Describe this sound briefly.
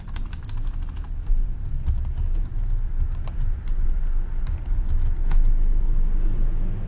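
Computer keyboard typing.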